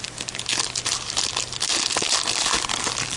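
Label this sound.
card pack wrapper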